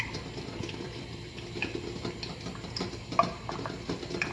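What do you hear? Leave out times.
Pot of eggs on the boil, giving irregular light clicks and ticks with some bubbling. The pot's whistle does not sound.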